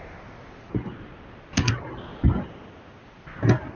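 A few scattered computer keyboard and mouse clicks, about four separate taps, as a command is copied and entered in a terminal.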